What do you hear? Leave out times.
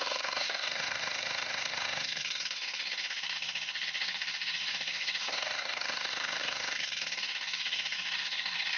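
12-volt car tyre-inflator compressor switched on and running steadily, its electric motor driving the piston as it pumps air into a pressure gauge. This is a test run after the piston repair, and it is pumping again.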